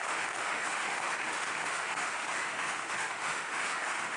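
Large indoor audience applauding: dense, steady clapping from many hands that eases slightly near the end.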